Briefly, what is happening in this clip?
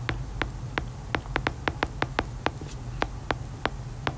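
Stylus tip tapping and clicking on an iPad's glass screen during handwriting.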